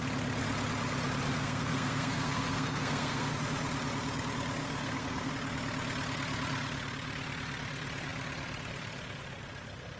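Piper Super Cub light aircraft's four-cylinder piston engine running steadily at low taxiing power while the plane rolls on the tarmac; the steady drone fades out over the last few seconds.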